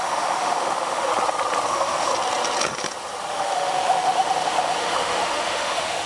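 A 3D-printed Pelton turbine spins under hose-fed water jets, driving two belted motors used as generators. You hear a steady whine over the hiss and rattle of spraying water. About three seconds in, the second nozzle's valve is opened and the whine then sinks lower as the wheel slows, a sign that the unit lacks enough water flow for two nozzles.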